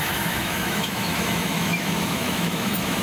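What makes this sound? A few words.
steam locomotive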